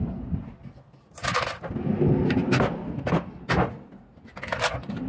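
Wood chisel breaking out the thin slats of wood left between closely spaced saw kerfs in a timber beam: about five sharp knocks and cracks, spaced about a second apart.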